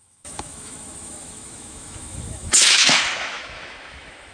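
A single shot from a suppressed .223 Remington bolt-action rifle about two and a half seconds in: one sharp crack that fades away over about two seconds.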